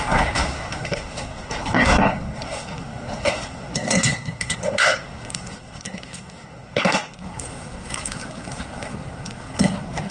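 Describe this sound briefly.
Kitchen handling sounds as a cloth bundle of yogurt is squeezed over a stainless steel steamer basket in a glass bowl and a weighted pan is set on top.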